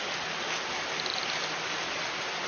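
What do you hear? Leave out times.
Steady, even rushing water noise, with a few faint clicks.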